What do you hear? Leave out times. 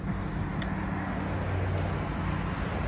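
A steady low engine hum with a few faint light clicks.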